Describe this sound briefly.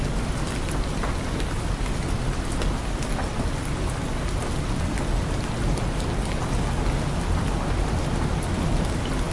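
Hard, windy rain falling steadily, with many close drops ticking sharply over a dense hiss and a steady low rumble underneath.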